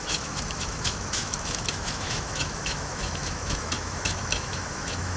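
Expanded clay pebbles clicking and rattling against each other as gloved fingers press them down around a potted plant, many small irregular clicks, over a faint low hum.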